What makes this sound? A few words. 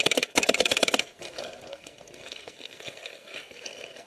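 paintball marker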